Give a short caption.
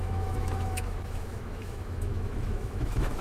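Jeep Wrangler TJ with a 4.0-litre straight-six driving along a trail: a steady low engine drone with a few sharp knocks and rattles from the rough ground.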